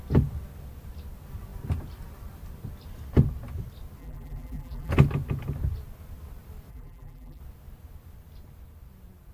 Šlavantai, Lithuania - Outdoor toilet cabin creaking in the wind
A combined stereo field and dual contact microphone recording of a wooden outdoor toilet interior, creaking against the pressure of wind. Contact microphone input is boosted, accentuating the character of wooden constructions brushing against each other.
Alytaus apskritis, Lietuva, 5 June 2020